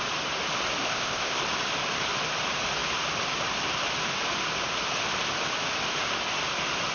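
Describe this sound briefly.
Small brook waterfall: water pouring over rock cascades into a shallow pool, a steady, even rushing.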